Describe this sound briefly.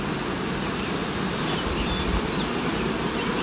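Steady hum of many honeybees flying around an open hive, with short high chirps scattered through it.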